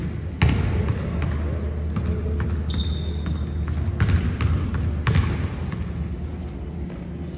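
Basketballs bouncing on a hardwood gym floor: irregular thuds that echo in a large hall, with a short high squeak about two and a half seconds in and a fainter one near the end.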